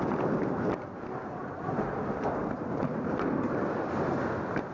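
Continuous rustling and rumbling handling noise from a body-worn camera moving with a player at speed, with three sharp clicks spread through it.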